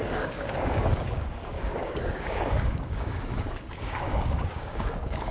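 Strong wind buffeting the microphone, with choppy waves splashing against a playboat kayak's bow and the paddle dipping through the water in a rough rhythm of a stroke every second or two.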